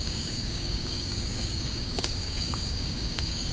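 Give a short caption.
Insects shrilling steadily: a constant high buzz with a fainter, evenly repeating chirp pulsing over it, above a low background rumble.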